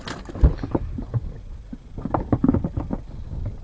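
Knocks and clatter of handling gear aboard a small wooden fishing boat, with one heavy thump about half a second in, over a steady low rumble of wind and water on the boat.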